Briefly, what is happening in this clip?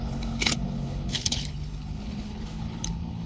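Paperboard pie-slice box handled and turned over in the hands: scattered scrapes, rubs and sharp clicks of the cardboard.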